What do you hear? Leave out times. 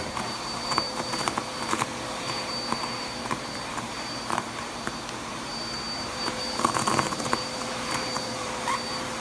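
Vacuum cleaner running steadily with a hose wand, with a steady high whine, sucking up loose tissue paper squares from carpet. The paper crackles and rattles as it is pulled into the hose, in clusters of quick clicks that come and go.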